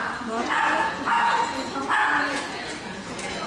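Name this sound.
dog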